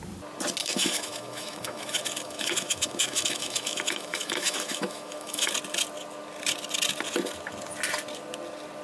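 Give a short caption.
Close handling noise of light model-building work on a foam-board wing.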